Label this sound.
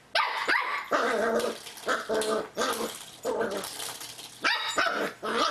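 dog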